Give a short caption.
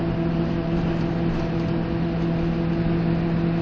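Karosa B931 city bus's diesel engine heard from inside the passenger cabin while driving, with road noise.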